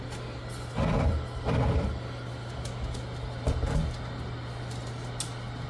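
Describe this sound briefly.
Eibos Polyphemus filament dryer running with a steady low hum while a filament spool turns on its rollers in rotisserie mode.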